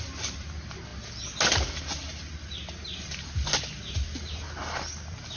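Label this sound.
knock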